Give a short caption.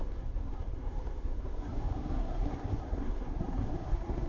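Royal Enfield Himalayan's single-cylinder engine running steadily as the motorcycle is ridden along a road at low speed, with a deep rumble.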